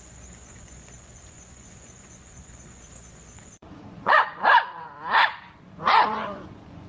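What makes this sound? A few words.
dog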